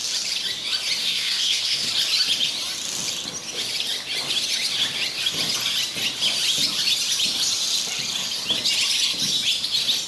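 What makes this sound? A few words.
bird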